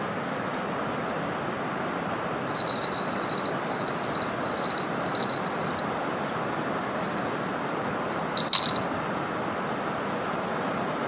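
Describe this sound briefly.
Steady rushing of water spilling over a river dam.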